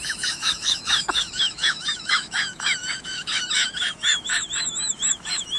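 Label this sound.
animal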